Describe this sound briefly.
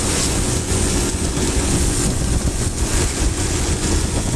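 A motorcycle running steadily at road speed, its engine drone half buried under loud, constant wind buffeting on the microphone.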